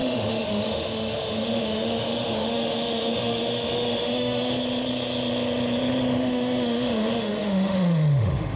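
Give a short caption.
Duramax V8 turbodiesel in a 2.6-class pulling pickup under full load.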